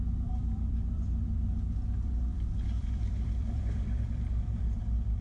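A shrimp trawler's diesel engine running steadily, a loud even low drone heard from inside the wheelhouse.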